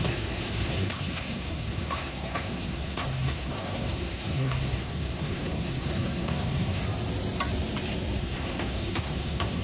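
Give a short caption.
Steak, lobster and vegetables sizzling on a steel teppanyaki griddle, with metal spatulas scraping and tapping the hot plate in scattered sharp clicks. A steady hum sits underneath.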